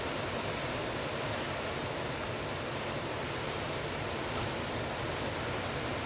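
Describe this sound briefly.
Ocean surf breaking along the shore: a steady, unbroken rushing noise.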